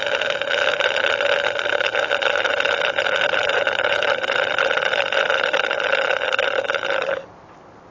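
A long, loud slurp through a drinking straw from a plastic cup, steady with a rough, fluttering rasp, cutting off suddenly near the end.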